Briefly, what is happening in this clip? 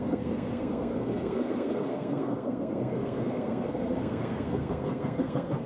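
Double-stack intermodal freight train passing close by at speed.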